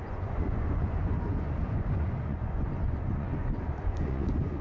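Boeing 747-400's four turbofan engines on final approach: a loud, steady jet rumble, deepest in the low end, with a faint steady whine over it.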